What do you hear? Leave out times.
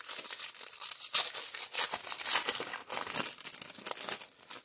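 The shiny foil wrapper of a 1994 Topps Stadium Club baseball card pack being torn open and crinkled as the cards are pulled out.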